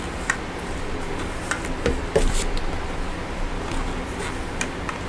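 A roller rolling out a slab of clay on a marble tile between paint-stick guides, with a faint low rumble and scattered light clicks and taps as the roller and hands touch the tile and sticks.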